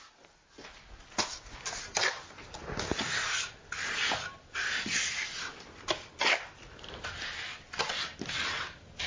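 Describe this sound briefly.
Repeated scraping and rasping strokes of a mason's trowel and straightedge over fresh render mortar on a wall, as gaps are filled with mortar and the render is screeded flat.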